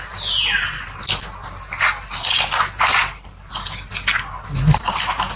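Two short squeaks from a baby macaque, each falling in pitch, right at the start. They are followed by a run of short, dry crunching and crackling sounds, about a dozen scattered bursts.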